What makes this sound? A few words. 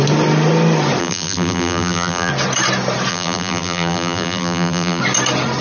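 lathe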